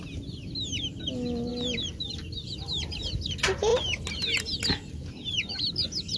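Chicks peeping: a steady run of many short, high, falling chirps, with a lower call about one and a half seconds in and a few knocks.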